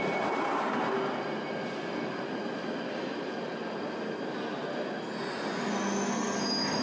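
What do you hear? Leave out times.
London Underground 1995 Stock train closing its doors and pulling out of the platform.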